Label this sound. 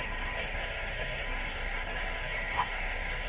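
ham radio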